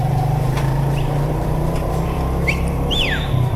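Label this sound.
motorcycle engine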